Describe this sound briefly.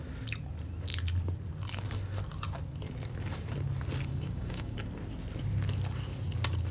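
Two people biting and chewing crisp battered fried chicken and battered onion and pepper pieces.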